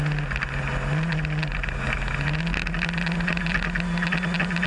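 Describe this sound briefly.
VéloSoleX moped's small two-stroke engine running flat out, heard on board.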